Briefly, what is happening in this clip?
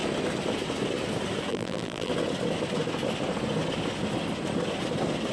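Newtec Celox-P-UHD optical potato sorting machine running: conveyor belts and motors with a steady dense clatter of small potatoes tumbling off the belt ends.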